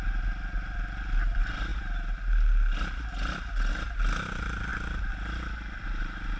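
A pit bike's YX 160cc single-cylinder four-stroke engine runs under way along a dirt trail. The engine is freshly fitted and being run in, so it is kept off high revs. A heavy low wind rumble sits on the helmet microphone, and a few clattering knocks from the bike come about two and a half to three and a half seconds in.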